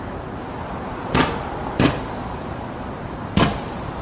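Low-noise consumer garden fireworks firing single shots: three sharp pops, the first two about half a second apart and the third about a second and a half later, each sending up a glowing star.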